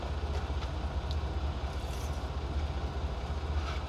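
Steady low rumble of an idling vehicle engine heard inside the cab, with a few faint utensil clicks as food is spooned into a bowl.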